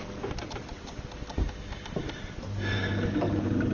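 A few light knocks and taps, then, about two-thirds of the way in, an electric potter's wheel starts up and its motor hums steadily, with one sharp knock soon after.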